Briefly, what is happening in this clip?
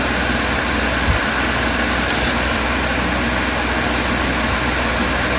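Steady mechanical hum of a room, even throughout.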